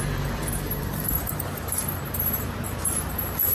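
Handling noise from a phone camera being carried: faint rustling and small clinks over a low steady hum that fades about one and a half seconds in.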